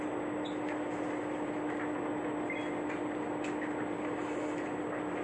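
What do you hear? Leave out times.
The Setsugekka diesel railcar idling at a standstill, heard from inside the cabin as a steady hum with one low, constant tone.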